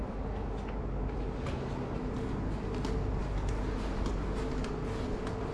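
Steady driving noise of a car on the road: a continuous low rumble of tyres and engine with scattered light ticks.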